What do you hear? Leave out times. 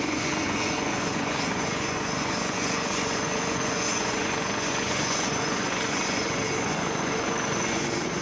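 HAL Light Combat Helicopter, with its twin Shakti turboshaft engines, hovering and manoeuvring low: steady rotor and turbine noise with a high whine running over it.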